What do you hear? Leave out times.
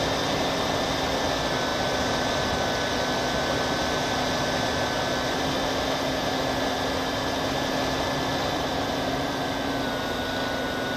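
Twin-engine radio-controlled plane's motors and propellers in flight, heard from the onboard camera: a steady hum and whine over a rush of air, its pitch dropping and rising in small steps several times.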